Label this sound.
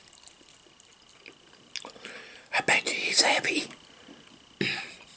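whispering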